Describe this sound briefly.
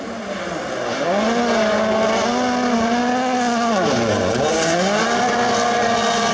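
Hyundai i20 WRC rally car's turbocharged four-cylinder engine driven flat out on gravel, revving up and dropping again and again through gear changes and lifts for corners, over the hiss of gravel and tyres.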